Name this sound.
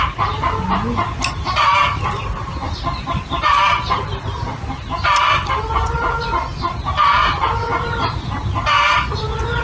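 chicken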